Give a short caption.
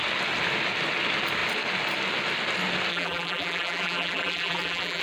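Moong dal chandrakanti fritters deep-frying in a kadai of hot oil, a steady bubbling sizzle.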